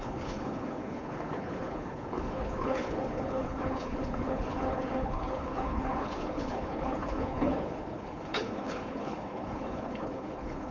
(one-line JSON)
{"title": "Prague, Letna Park, the Metronome", "date": "2010-11-05 14:03:00", "description": "The Metronome in Letna Park is a topsy-turvy pendulum, enthroned over and giving a pace to the city. When in this place they started blowing up a large row of soviet leader statues, one at a time, the free space was quickly seized by skateboarding youth. And the Metronome goes swinging on and on.", "latitude": "50.09", "longitude": "14.42", "altitude": "230", "timezone": "Europe/Prague"}